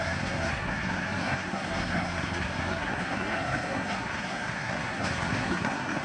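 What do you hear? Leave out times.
Diesel engine of earthmoving machinery running steadily, its engine speed shifting up and down a few times.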